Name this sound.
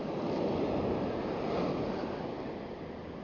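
ocean waves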